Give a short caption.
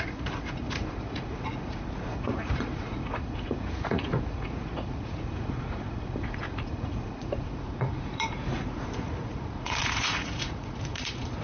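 Scattered small clicks, taps and crunchy rustles, as of food, dishes or packaging being handled.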